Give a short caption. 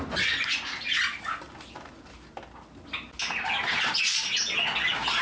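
Small pet parrots foraging in a hay-filled steel tray: irregular rustling and crinkling of hay and paper mixed with scattered chirps.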